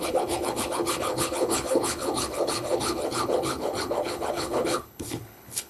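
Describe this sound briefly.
Hand file scraping across a red micarta knife handle and its steel tang, clamped in a vise.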